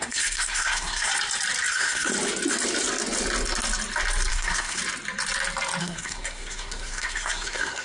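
Hot tea poured in a thin stream from a metal camping pot into a small metal pan: a faint, steady trickle.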